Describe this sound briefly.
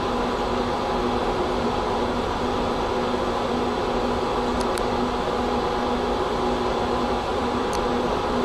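Steady hum of a stationary tram's onboard equipment, heard inside the cab, with a few steady tones over a noise haze.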